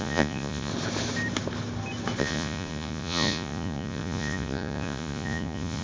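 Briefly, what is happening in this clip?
Hospital bedside patient monitor beeping.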